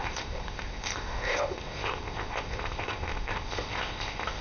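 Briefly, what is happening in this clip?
Close-miked eating: irregular crisp bites, crunching and chewing of fried chicken, with wet mouth sounds between the bites.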